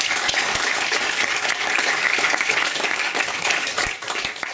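Audience applauding: many hands clapping in a dense patter that tails off near the end.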